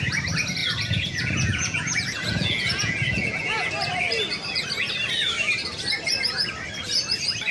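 Several caged white-rumped shamas singing at once, a dense tangle of overlapping whistles and quick chirps, over a low background murmur.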